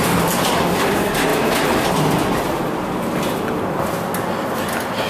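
Dover hydraulic elevator's doors sliding open, with a sudden rush of noise about a third of half a second in that surges a few times and fades out over the next two seconds or so.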